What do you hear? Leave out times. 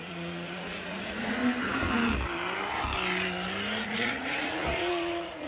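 A car doing a burnout: the engine is held at high revs, its pitch falling and rising, over the hiss and squeal of spinning tyres.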